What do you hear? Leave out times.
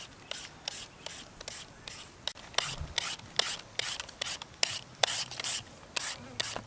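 Hand-held papaya shredder raking thin strips off a peeled green papaya.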